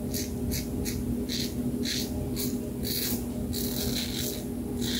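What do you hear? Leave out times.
Double-edge safety razor.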